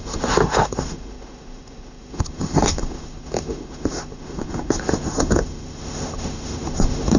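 Plastic DVD cases being handled and slid out of a cardboard box set: faint scattered clicks and rustles, with one sharper click about two and a half seconds in.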